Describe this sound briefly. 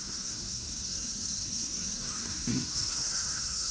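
Birds calling in clusters of short falling calls over a steady high hiss of insects.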